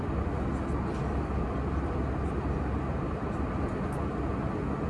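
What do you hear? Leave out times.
Steady drone of an airliner cabin in flight, engine and airflow noise, with a few light clicks of a metal knife and fork on a china plate.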